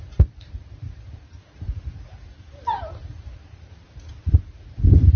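Jack Russell terrier puppy giving a short whimpering whine that falls in pitch, about two and a half seconds in, amid a few low thuds.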